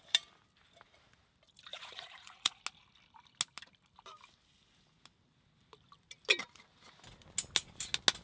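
Water poured from a stainless steel bottle into a steel camp mug, with sharp metal clinks. In the last couple of seconds, a small wood fire in a folding firebox stove crackles as twigs are fed in.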